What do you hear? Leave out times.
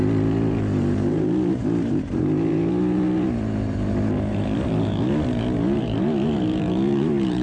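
Off-road vehicle engine revving hard under riding.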